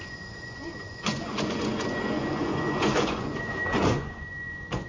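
Metro train's door-closing warning: a steady high tone sounds while the sliding doors shut with several knocks and rattles, the loudest about four seconds in.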